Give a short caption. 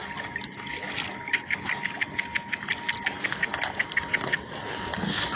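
Water splashing and lapping around a young moose swimming close beside a paddleboard.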